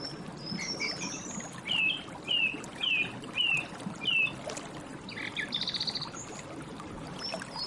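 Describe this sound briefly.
Songbirds singing: a steady stream of short whistled notes and chirps, some phrases repeated several times in a row.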